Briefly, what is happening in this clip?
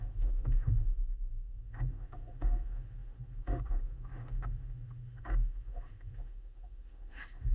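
Small canoe riding on choppy open sea: water slapping and knocking against the hull over a steady low rumble.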